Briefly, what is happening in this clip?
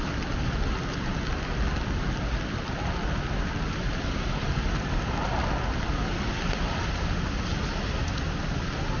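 Rainy city street ambience: a steady wash of rain and road traffic noise, with no single event standing out.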